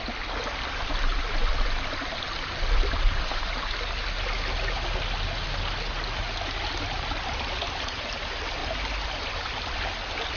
中路坑溪, 埔里鎮桃米里 - Stream
Stream
Binaural recordings
Sony PCM D100+ Soundman OKM II